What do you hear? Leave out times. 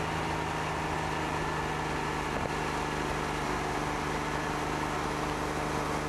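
Tow boat's engine speeding up to pull a wakeboarder up out of the water.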